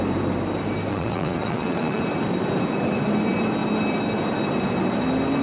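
Scania fire truck's diesel engine running close by as the hydraulic platform pulls slowly away, a loud, steady noise with a faint low tone that rises and falls near the end.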